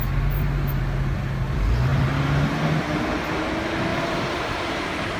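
A car driving past: a steady low engine hum that shifts up about one and a half seconds in and rises slowly in pitch, with road and tyre noise swelling in the middle and fading near the end.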